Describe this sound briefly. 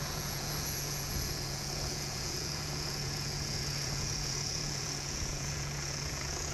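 Helicopter turbine engines and rotors running on a helipad: a steady high turbine whine over a deep rotor thrum.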